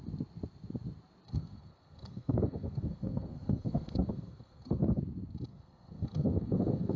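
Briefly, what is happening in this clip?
Wind buffeting a phone microphone outdoors in the cold: irregular low rumbling gusts that swell and drop throughout.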